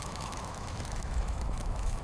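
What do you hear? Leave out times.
Small wood fire catching in a folding metal bushbox stove, with scattered crackles and clicks from the burning kindling and from sticks being handled.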